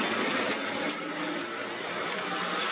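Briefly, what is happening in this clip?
Hino container truck's diesel engine running under load as the truck crawls over a wet, broken road, against a steady wash of noise.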